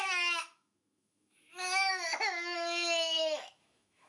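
Toddler crying: a short wail at the start, then, after a pause, one long wail of about two seconds held at a steady pitch.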